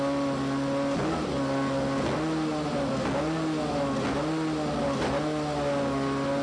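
Nissan GT-R GT500 race car's V8 idling during an engine check, with its engine cover off. The idle is steady at first, then its note dips and recovers about five times between one and five seconds in, before settling again.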